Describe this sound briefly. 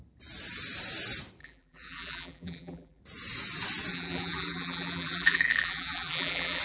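Aerosol spray-paint can rattled.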